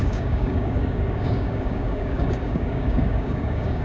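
Steady low hum inside the cabin of a parked Mazda3 with the car running: engine idling and the ventilation fan blowing.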